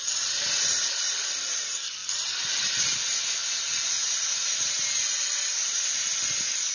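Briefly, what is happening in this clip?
Handheld angle grinder with an abrasive disc grinding the steel centre disc of a tractor wheel rim: a steady, high-pitched grind.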